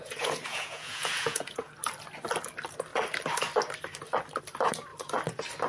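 A hand stirring and squeezing a thick coconut-milk mixture in a plastic bowl makes wet squelching and sloshing in irregular strokes, about two or three a second.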